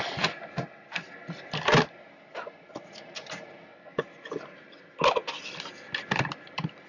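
Handling noise: a string of knocks, clicks and rustling as a hand-held camera is moved and a hand reaches among switches and cables in a van's electrical cupboard to switch on a battery charger. The loudest knocks come about one and a half seconds in and again about five seconds in.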